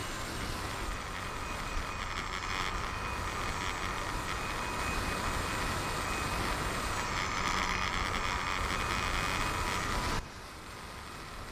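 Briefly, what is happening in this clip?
RC model Cessna 182's motor running in flight, a steady whine over wind rushing past the wing-mounted camera's microphone.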